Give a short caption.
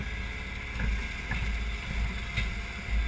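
Case 580 Super M backhoe's four-cylinder diesel engine running, heard from the operator's seat, its level rising and falling as the backhoe arm works.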